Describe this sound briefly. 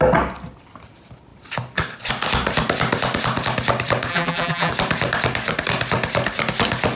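Tarot deck being shuffled by hand.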